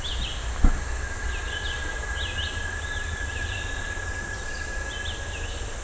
Cruz das Almas, BA, Brasil - Eucalipto Frente a Casa
Captação feita com base da disciplina de Som da Docente Marina Mapurunga, professora da Universidade Federal do Recôncavo da Bahia, Campus Centro de Artes Humanidades e Letras. Curso Cinema & Audiovisual. CAPTAÇÃO FOI FEITA COM UM PCM DR 50. Captação Feita em Frente a uma residencia comum localizada dentro do campus. EM CRUZ DAS ALMAS-BAHIA.
8 March 2014, 09:50